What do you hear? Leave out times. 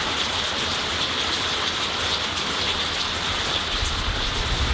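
Steady rain falling on leafy trees and garden plants, an even hiss with no letup.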